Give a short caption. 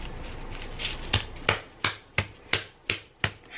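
Plastic spice shaker bottle shaken hard over a bowl, each stroke giving a sharp tap.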